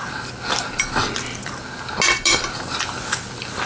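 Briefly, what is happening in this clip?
Cutlery clinking against a plate with scattered short clicks.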